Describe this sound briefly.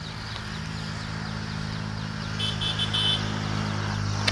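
Outdoor field sound: birds chirping in quick, repeated falling notes.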